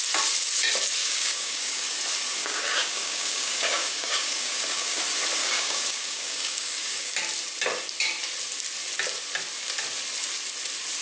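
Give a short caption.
Diced carrot and onion frying in butter in a stainless steel pot, a steady sizzle that sets in abruptly. A wooden spatula stirs and scrapes the vegetables across the pot bottom, with frequent small knocks and clicks.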